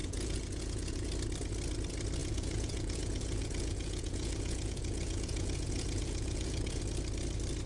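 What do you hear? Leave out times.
Twin-engine propeller aircraft's piston engines idling steadily, close beside the spinning propeller.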